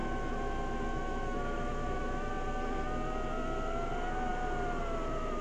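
DJI FPV quadcopter's motors and Master Airscrew propellers whining steadily in flight, several tones moving together; the pitch rises briefly about four seconds in, then eases back down as the throttle changes.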